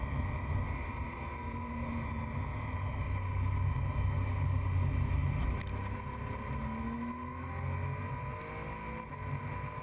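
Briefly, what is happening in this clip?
Motorcycle engine heard onboard at racing pace, its pitch rising and falling again and again as it revs up and shifts through the gears, under a steady rush of wind on the microphone.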